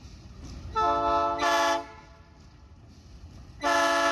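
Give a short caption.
Air horn of a pair of GE U20C1/UB20C diesel-electric locomotives sounding a chord.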